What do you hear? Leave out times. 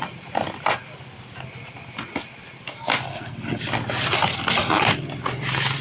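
Cardboard retail box being picked at and pried open by hand: irregular clicks and taps of fingernails on the cardboard and the box knocking on a wooden table.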